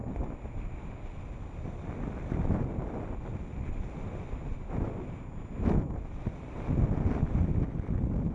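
Wind buffeting the microphone of a camera carried by a moving skier, with the hiss of skis sliding on snow. It comes in uneven surges, the strongest about five and a half seconds in.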